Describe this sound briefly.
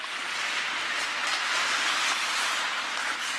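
Ice hockey skates scraping and carving across rink ice in a steady hiss, with scattered sharp clacks of sticks and puck.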